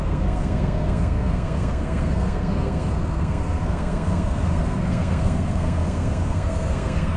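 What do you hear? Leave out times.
Volvo FH540 truck cruising on the highway: the steady drone of its diesel engine mixed with tyre and road noise, with a faint steady whine held above it.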